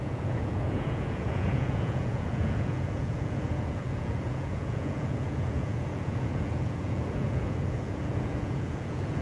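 Double-stack container train rolling steadily across a trestle bridge, a continuous low rumble of wheels on rail.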